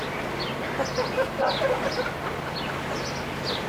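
Small birds chirping in short, high, falling calls, several a second, with a louder, lower call about one and a half seconds in.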